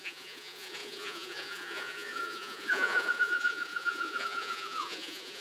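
Domestic pigeons cooing softly at the loft. Over the middle comes a louder high, fast trill of about ten notes a second that falls slightly in pitch and stops abruptly.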